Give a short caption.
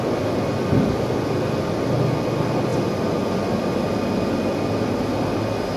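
A machine running steadily.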